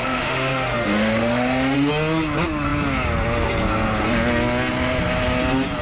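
Dirt bike engine revving as the bike pulls away and rides along a street. Its pitch climbs and drops several times as it accelerates and shifts gears.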